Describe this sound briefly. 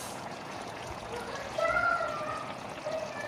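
Rice and water bubbling at a steady boil in an aluminium pot of potato pulao, the water cooking off before the pot is covered to steam.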